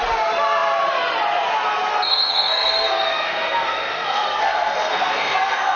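Arena crowd of many voices yelling and calling out at once, with a referee's whistle blown once for just under a second, about two seconds in, stopping the wrestling for a stalling call.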